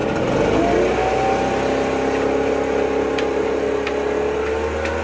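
Handheld leaf blower running with a rush of air and a whine that climbs slowly in pitch, plus a few faint ticks.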